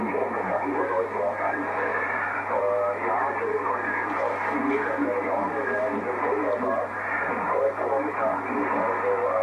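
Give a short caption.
Speech coming over an amateur radio transceiver's loudspeaker: an operator talking on the net in narrow-band, thin-sounding audio, with a steady low hum underneath.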